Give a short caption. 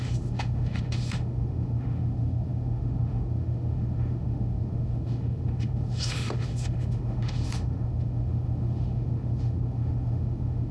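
Tarot cards being handled.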